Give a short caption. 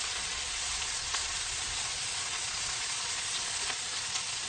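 Onion, carrot and tomato frying in oil in a pan, a steady sizzle as shredded cabbage is dropped in on top.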